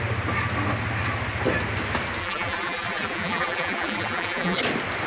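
Steady hiss with a few light knocks from handling food on a wooden chopping board, and one sharper click about four and a half seconds in.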